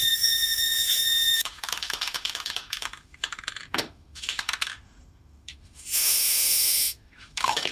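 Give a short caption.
Small handheld rotary tool with a fine pointed bit running at a steady whine, working the stamped lettering on a metal knife handle.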